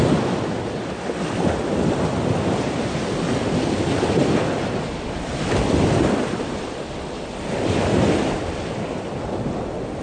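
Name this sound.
wind and surf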